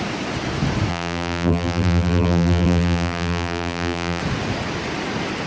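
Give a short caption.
Floodwater rushing through a swollen river past a broken concrete bridge: a loud, steady rush of churning water.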